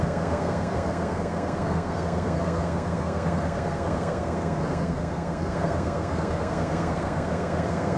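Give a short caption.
Scania N230UD double-decker bus's five-cylinder diesel engine working hard at a steady high speed, heard inside the passenger saloon. The engine note holds steady over continuous road and tyre noise.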